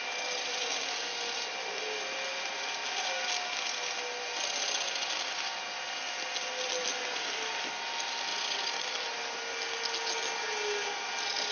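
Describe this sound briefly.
Small hand deburring scraper scraped back and forth over the bottom edges of an LS engine block's cylinder sleeves, taking off the burr left from honing.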